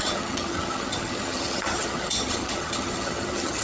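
A metal fork scraping strands from a cooked spaghetti squash half, a quiet scratching with two light metal clicks about two seconds in.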